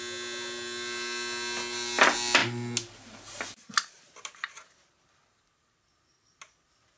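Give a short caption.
Homemade transformer spot welder humming steadily at mains frequency.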